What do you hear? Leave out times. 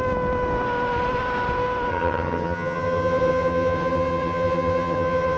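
ImmersionRC Vortex 250 Pro racing quadcopter's brushless motors and propellers whining in flight, the pitch wavering up and down with throttle.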